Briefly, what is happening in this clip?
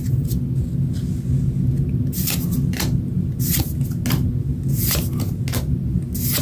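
Pokémon trading cards being flipped through by hand, each card slid off the stack with a short swish.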